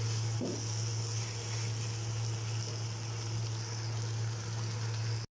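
Onion, tomato and spice masala sizzling in a frying pan, a steady hiss with a low hum underneath. It cuts off abruptly just before the end.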